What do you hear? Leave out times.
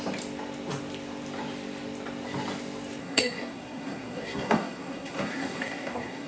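A plastic baby spoon tapping and scraping a ceramic plate as food is scooped up.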